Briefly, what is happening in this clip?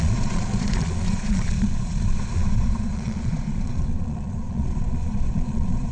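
Mercury XR6 150 hp outboard running at speed on a bass boat.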